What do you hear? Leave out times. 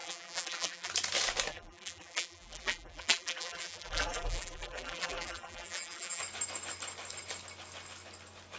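Cat licking a soft puree treat (Churu, tuna and scallop) off a small dish.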